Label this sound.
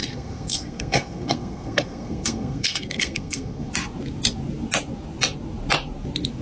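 miniature pieces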